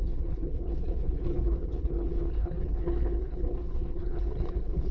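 Wind buffeting the action-camera microphone with tyre rumble from a Kaabo Wolf King GT electric scooter cruising at speed, its dual hub motors giving a steady whine.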